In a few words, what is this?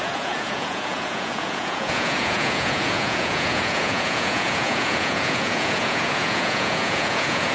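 floodwater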